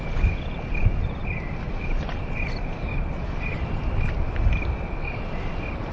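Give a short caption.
Crickets chirping at night.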